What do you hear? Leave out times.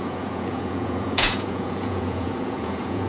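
Blacksmith's shop sound: steady noise from the coal forge.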